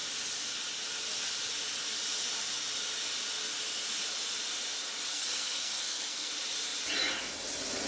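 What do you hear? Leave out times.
Steam locomotive 3237, a NSW 32-class 4-6-0, standing with steam hissing steadily.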